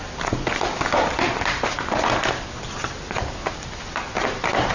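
A deck of tarot cards shuffled by hand: faint, irregular taps and slides of cards against each other, several a second.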